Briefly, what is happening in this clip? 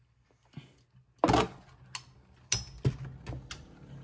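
Metal-wheeled Beyblade spinning tops, L-Drago Destructor against another bey, clashing as they spin in a plastic stadium: a series of sharp, irregular clicks.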